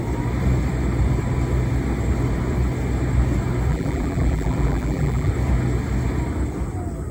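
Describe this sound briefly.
Hotpoint SUTCD97B6PM tumble dryer.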